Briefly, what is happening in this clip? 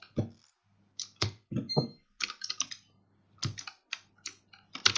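Razer Huntsman Mini 60% keyboard's optical switches clacking under rapid, uneven keypresses in fast runs broken by short pauses. A faint steady hum sits underneath.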